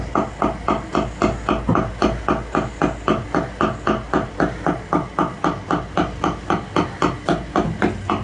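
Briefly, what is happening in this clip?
Butcher's cleaver chopping mutton into keema on a wooden log block.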